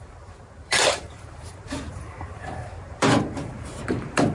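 Three sharp knocks, about a second in, a little past three seconds and near the end, with lighter clicks between: tools and parts being handled and set down on a car trunk lid.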